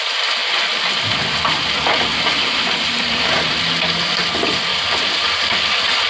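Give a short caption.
Lean beef sizzling in a skillet as it browns, a steady frying hiss with scattered sharp pops.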